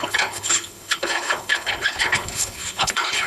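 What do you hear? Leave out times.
Irregular metallic clicks and clinks of a wrench and the old oxygen sensor as the loosened sensor is unscrewed by hand from the exhaust pipe.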